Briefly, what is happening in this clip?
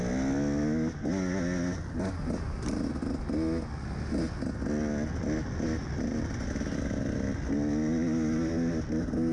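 Dirt bike engine under hard riding, its pitch rising and falling again and again as the throttle is opened and closed, with brief dips between bursts of revs.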